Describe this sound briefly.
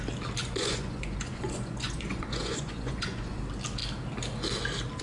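Two people eating pho.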